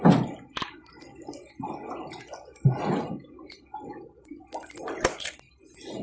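Irregular splashing and sloshing of shallow river water, broken by a few sharp knocks, as a grounded canoe is shimmied and pushed through low-water rapids.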